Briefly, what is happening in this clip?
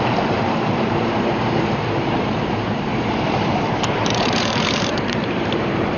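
Fast-moving river water below a dam rushing and churning steadily.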